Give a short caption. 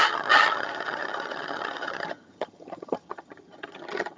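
Mattel See 'n Say "The Farmer Says" toy, French version, played by pulling its lever: the pointer spins with a mechanical clatter while the toy's built-in recording speaks a farm-animal announcement with the animal's call.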